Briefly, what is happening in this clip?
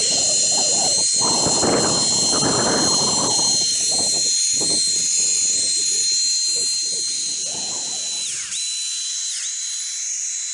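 Handheld electric paint sprayer running, a steady high whine under the hiss of air and atomised paint. The whine sags or cuts out briefly a few times.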